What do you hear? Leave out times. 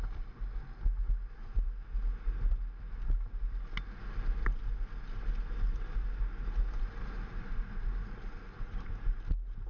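Enduro motorcycle running off-road, heard through a rider-worn action camera, with heavy wind buffeting on the microphone giving a loud, uneven rumble.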